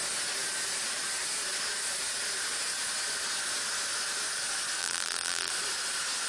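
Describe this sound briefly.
Repeated scraping strokes of a machete blade being sharpened by hand, in separate stretches with short breaks.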